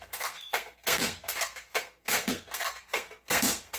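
Nerf Elite dart blaster being primed and fired over and over. Sharp plastic clacks and pops come in groups of a few, one group about every second.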